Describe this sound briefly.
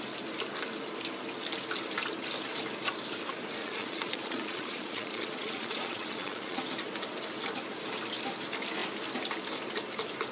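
Tap water running steadily into a metal colander in a stainless steel sink while hands rub and squeeze sliced vegetables in it, with small splashes and wet clicks throughout.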